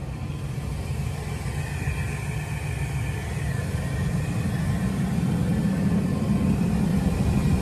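GMC Savana van engine idling steadily, running after a crank-but-no-start fault caused by a bad ignition control module, growing slightly louder toward the end.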